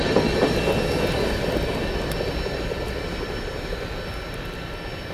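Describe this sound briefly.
Norfolk Southern freight train rolling away.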